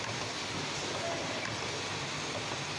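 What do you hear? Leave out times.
Automatic eyedrop bottle packing line running: a steady machine noise from the conveyor and bottle-feeding equipment, with a low steady hum underneath.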